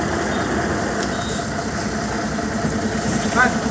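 Heavily loaded Ashok Leyland log truck's diesel engine running steadily as the truck creeps around a hairpin bend.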